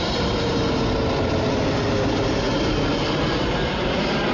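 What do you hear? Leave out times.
Airbus A330-223F freighter's Pratt & Whitney PW4000 turbofans on landing approach, gear and flaps down, growing louder as the jet passes low overhead. A whine of several tones slides lower in pitch as it goes by.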